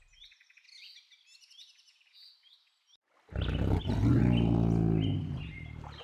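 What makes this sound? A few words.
tiger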